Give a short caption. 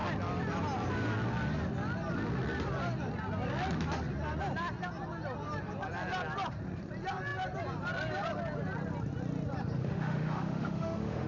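Several people talking at once close by, over the steady sound of motocross bikes running on the dirt track.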